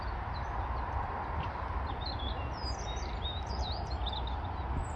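Small songbirds chirping in quick high twittering phrases, mostly in the second half, over a steady low rumble.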